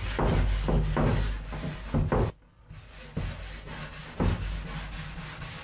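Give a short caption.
A cloth rubbing wood finish into a wooden lid in repeated wiping strokes, faint.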